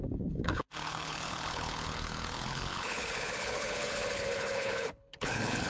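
Drill with a hole saw cutting through the plastic back of a Zappi EV charger's casing, the motor running at a steady speed. It stops briefly about five seconds in and then starts again. Before the cut, about the first second holds a short clatter of knocks.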